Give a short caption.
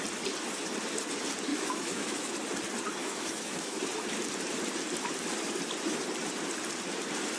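Steady water ambience: an even, unbroken hiss of rain-like or running-water noise that does not change.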